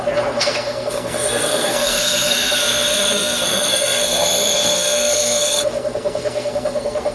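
Bench grinder running with a steady motor hum while a steel exhaust flange is pressed against its wheel. The grinding noise starts about a second in and stops just before six seconds, leaving the wheel spinning freely. The metal is being cleaned up where someone had earlier tried to grind or weld it.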